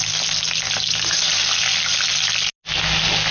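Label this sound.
frying food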